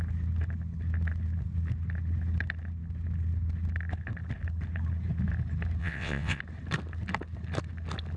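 Steady low rumble of wind and rushing water on a GoPro riding a towed inflatable tube skimming across a lake. From about two-thirds of the way in, sharp splashes of spray hit the tube and camera.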